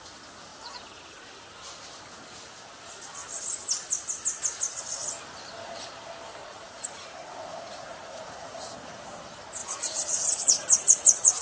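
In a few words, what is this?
insect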